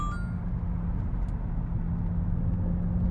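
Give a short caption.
Car interior road noise while driving in traffic: a continuous low rumble of tyres and engine with a steady low drone, swelling now and then.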